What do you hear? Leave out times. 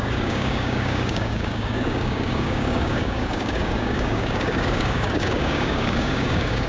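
Husqvarna dirt bike engine running as the bike rides a rough trail.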